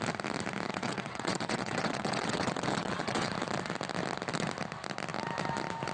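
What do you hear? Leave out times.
Fireworks finale: a dense, unbroken barrage of aerial shell bangs and crackle.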